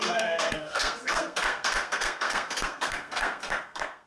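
Hand claps in a steady rhythm, about three a second, close to a microphone, with a voice over the first second. The clapping stops abruptly at the end.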